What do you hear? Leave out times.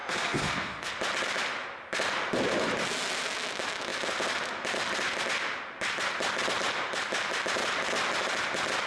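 Firecrackers going off in a dense, rapid, near-continuous run of bangs.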